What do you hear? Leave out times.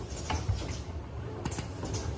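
Automatic book-box assembly machine running: irregular clicks and clacks from its moving parts over a steady low hum, with several short bursts of hiss.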